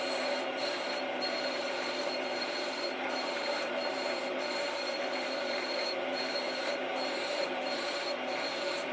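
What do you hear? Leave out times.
Homemade mini lathe turning a small brass rod while a hand-held chisel cuts it: a steady high whine over a scraping cut, breaking off briefly again and again as the cut pauses.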